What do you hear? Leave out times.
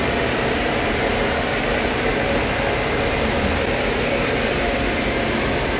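Steady machine-shop background noise.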